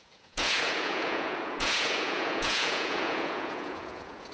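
Three gunshots from hunting guns in quick succession, the first about half a second in and the next two a little over a second apart. Each rings out in a long echo through the forest that fades over a couple of seconds.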